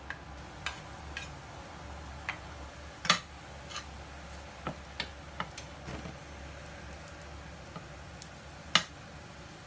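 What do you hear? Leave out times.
Metal spatula stirring and scraping egg fried rice in a coated frying pan over a steady sizzle, with irregular sharp clicks as the spatula knocks against the pan.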